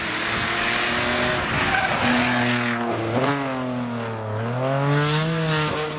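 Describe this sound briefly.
Rally cars taken one after another through a tight tarmac bend. Each engine is revved hard, its pitch sweeping down on braking and climbing again through the gears as it accelerates away.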